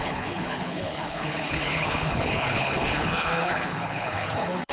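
Racing kart engine running at high revs as the kart approaches, its pitch rising and wavering as it accelerates. The sound drops out for an instant near the end.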